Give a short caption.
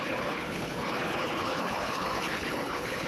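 High-pressure washer spraying water onto a motorcycle, a steady loud rush of spray on metal and wet concrete.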